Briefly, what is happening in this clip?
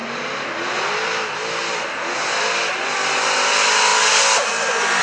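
Two V8 cars, a Ford Mustang GT and a turbocharged Chevrolet Camaro SS, racing at full throttle.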